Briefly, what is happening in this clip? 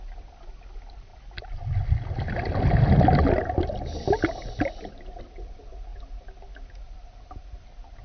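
Scuba diver breathing through a regulator underwater.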